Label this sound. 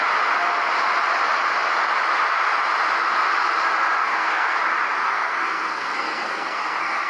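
jet engine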